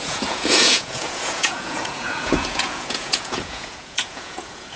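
A person's short, noisy breath close to the microphone about a second in, followed by a few scattered faint clicks and taps.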